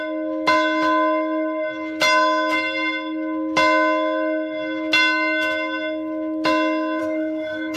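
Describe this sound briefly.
A single church bell tolling.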